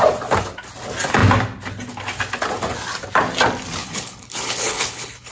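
Packaging being handled as an electric kettle's base is unwrapped: a clear plastic wrap and cardboard insert rustling, with a few knocks. The loudest is a dull thump about a second in.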